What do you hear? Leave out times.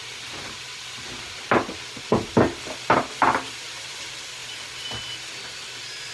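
Ceramic plates and bowls clattering and clinking as they are set down and stacked on a kitchen counter. The knocks come in several short bunches, over a low steady hum.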